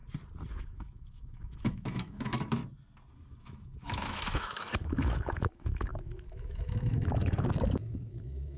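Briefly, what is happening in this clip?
Water bubbling and rushing around an underwater camera.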